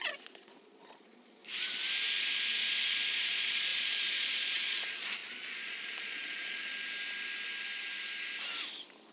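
Handheld electric air pump running, blowing air into a compartment of an inflatable chair: a steady whine over a rush of air. It starts about one and a half seconds in, drops a little in level about halfway, and stops near the end.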